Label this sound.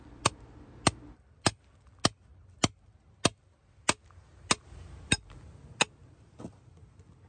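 hammer and chisel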